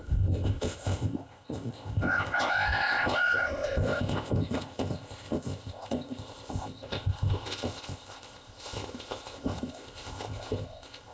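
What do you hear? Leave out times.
Kittens scuffling and pouncing on wooden floorboards: a string of soft, irregular low thumps.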